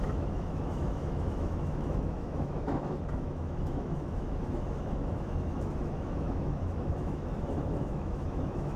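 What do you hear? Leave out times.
Nathan K3LA three-chime air horn on a SEPTA Silverliner V electric railcar, sounded for a grade crossing.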